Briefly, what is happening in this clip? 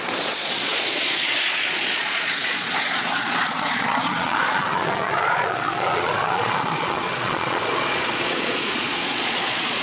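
Military jet engines at take-off power, loud and continuous, as combat jets roll down the runway and climb away.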